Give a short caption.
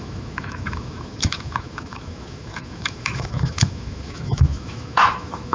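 Hand brush scraping and clicking against couch upholstery as a white cockatoo grabs and fights with it.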